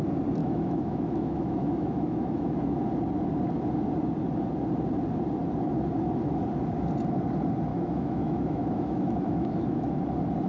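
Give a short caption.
Steady rushing drone inside the cabin of a Boeing 737-800 in flight: airflow and engine noise heard from a window seat over the wing.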